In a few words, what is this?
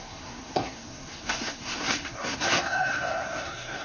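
rooster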